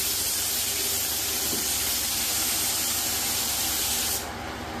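Compressed-air spray gun with a cup underneath spraying contact cement: a loud, steady hiss of air and atomised glue that cuts off suddenly about four seconds in as the trigger is released, leaving a steady low hum.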